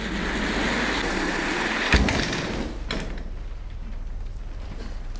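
Rolling office chair's casters running across a hard classroom floor, with a sharp knock about one and a half seconds in and a smaller click a second later.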